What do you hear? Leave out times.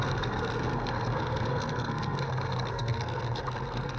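Polaris RZR side-by-side's engine running at a steady pace as it drives a dirt road, a constant low hum with the rattle and rumble of the ride.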